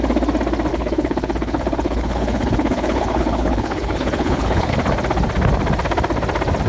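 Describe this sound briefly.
Mi-8MTV helicopter's rotors and twin turboshaft engines running steadily as it hovers and flies low overhead with an underslung load on a long sling.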